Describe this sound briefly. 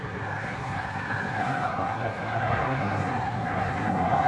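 Mini Cooper S engine running hard through a track corner, its pitch rising and falling with the throttle.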